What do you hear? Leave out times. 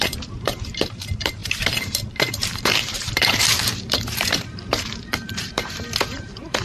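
A small hand digging hoe chopping into hard, dry soil. Noisier scraping of earth comes first.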